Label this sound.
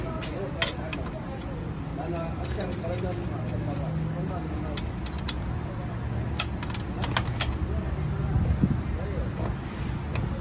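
hand tools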